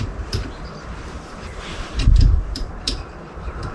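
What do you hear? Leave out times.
Light metallic clicks and taps of an Allen key working the small screws that fix a sport steering wheel to its hub on a VW T2 bus, with a few dull knocks.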